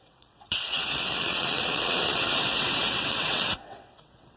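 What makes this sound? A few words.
water spray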